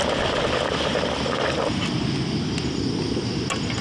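Steady low rushing noise with insects chirring continuously in a high band. There is a crackling texture in the first two seconds and a single sharp click near the end.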